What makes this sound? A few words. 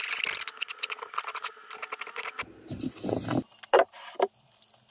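sandpaper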